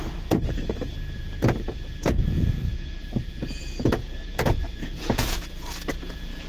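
A handful of sharp, irregularly spaced clicks and knocks from hand tools and car dashboard parts being handled while the trim is unbolted, over a low steady hum.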